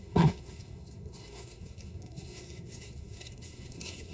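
Protective plastic film being peeled off a new action camera and its parts: faint crinkling and rustling with small clicks, after one short loud sound about half a second in.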